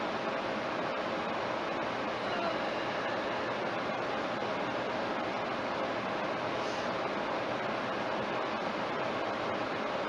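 Steady road and wind noise inside a car cabin at highway speed, about 95 km/h, picked up by a dashcam: an even rushing hiss with no change in level.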